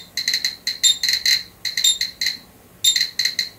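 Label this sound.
radiation meter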